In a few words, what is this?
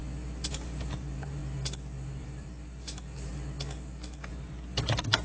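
computer keyboard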